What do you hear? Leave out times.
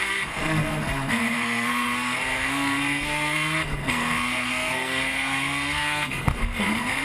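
BMW S54 3.2-litre straight-six in an E36 drift car, heard from inside the cabin, revving hard and dropping back again and again through the run, with steady tyre squeal underneath.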